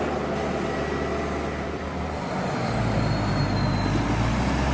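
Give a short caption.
Diesel engine of a Case IH tractor working a front buckrake on a silage clamp, its note rising and falling as it pushes and climbs the grass. Other tractors are running in the background.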